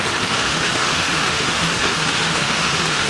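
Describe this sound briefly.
Cessna 172N's four-cylinder Lycoming engine and propeller running steadily in flight, heard from a camera mounted outside the aircraft and mixed with the even rush of the airflow.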